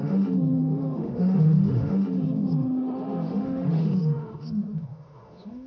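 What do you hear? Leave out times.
Lioness giving repeated low, urgent calls, urgent calls for help summoning the rest of the pride.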